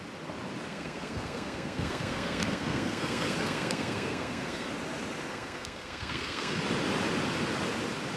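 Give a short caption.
Sea waves breaking and washing over a shingle beach.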